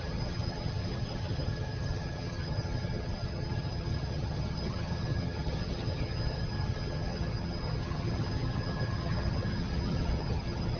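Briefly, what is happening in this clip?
Freight train of tank cars rolling past in a steady low rumble, with a thin steady high squeal from the wheels on the rail.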